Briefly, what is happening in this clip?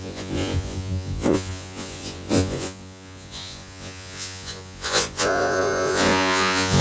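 Knocks and clicks of handling inside a motorhome.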